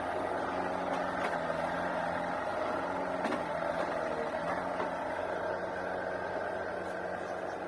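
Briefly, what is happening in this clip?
JCB backhoe loader's diesel engine running under work while digging and pushing through mud, its note dipping briefly several times as it takes load.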